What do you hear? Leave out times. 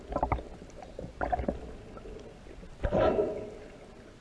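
Muffled underwater sound of water moving around a swimmer.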